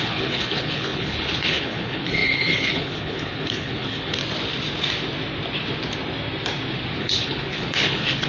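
Protective packing sheet and tape being peeled and pulled off a flatbed scanner: scattered crinkles and sharp crackles, the sharpest about seven and a half seconds in, over a steady background hiss.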